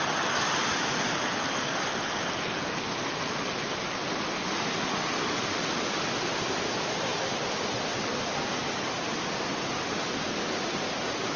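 Overflow water from an old reservoir dam rushing and foaming over rocks in a shallow channel, a steady rushing noise: the reservoir is spilling over.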